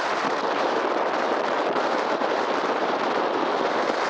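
Strong wind buffeting the microphone: a loud, steady, rough rushing noise with a crackling edge.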